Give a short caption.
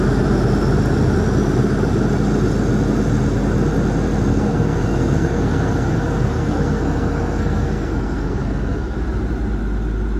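Caterpillar 980G wheel loader's diesel engine running steadily.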